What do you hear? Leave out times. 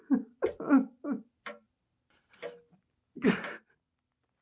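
A man groaning and gasping in short, broken bursts.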